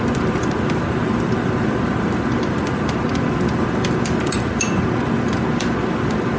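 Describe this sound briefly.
A steady low mechanical hum in a kitchen.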